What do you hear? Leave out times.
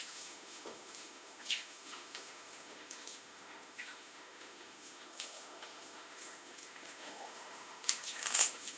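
Close-up wet eating sounds of people eating rice and curry by hand.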